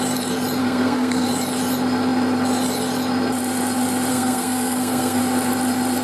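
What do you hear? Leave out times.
Metal lathe running while a file is rubbed against a spinning steel pin.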